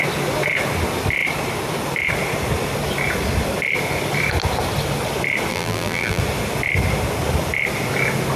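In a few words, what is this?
animal calls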